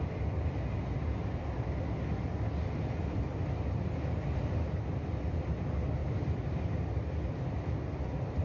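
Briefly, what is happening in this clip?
Coach cruising on a motorway, heard from inside the cabin: a steady low rumble of engine and tyre noise that does not change.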